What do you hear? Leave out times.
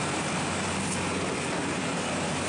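Copeland refrigeration compressor and its condenser fan running steadily: a constant low hum under a broad rush of fan air.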